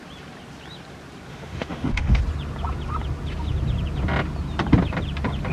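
Birds chirping: short, high peeps, sparse at first and coming thick and fast from about two seconds in, over a low rumble, with a few sharp clicks.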